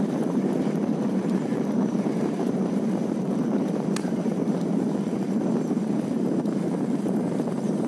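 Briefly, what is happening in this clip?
Steady rumbling travel noise while moving along a road, even in level throughout.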